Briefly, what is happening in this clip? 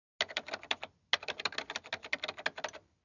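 Typing on a computer keyboard: a couple of keystrokes.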